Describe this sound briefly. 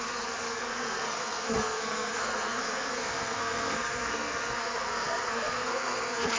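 Many honey bees buzzing steadily in a dense cloud around a hive that is being robbed by bees from other hives during a nectar dearth.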